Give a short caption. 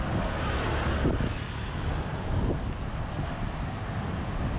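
Roadside outdoor noise.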